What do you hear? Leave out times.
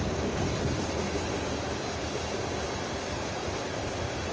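Norfolk Southern ethanol unit train's tank cars rolling steadily past over a road crossing: the continuous sound of freight car wheels running on the rails.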